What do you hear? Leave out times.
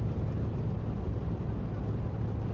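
Steady low rumble and hum of a moving vehicle heard from inside, with no distinct events.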